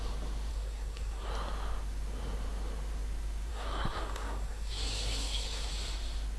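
A person breathing close to the microphone, several soft breaths with a longer hissing exhale about five seconds in, over a steady low mains hum, with a few faint clicks.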